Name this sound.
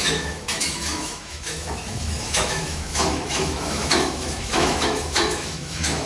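paint roller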